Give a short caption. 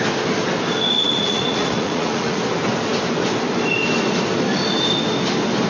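Freight train of container and tank-container wagons rolling past: a steady rumble of wheels on rail.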